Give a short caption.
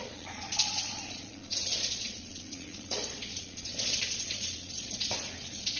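Water running from a low wall tap and splashing in irregular bursts onto hands, face and arms and the tiled floor below as they are washed under it.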